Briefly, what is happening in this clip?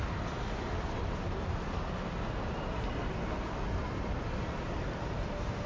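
Steady low rumbling background noise at an even level, without distinct events.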